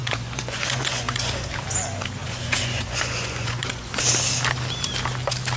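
Footsteps on a concrete sidewalk, with scattered light clicks and taps over a steady low hum.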